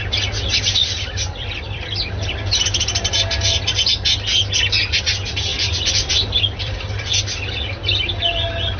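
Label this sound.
budgerigar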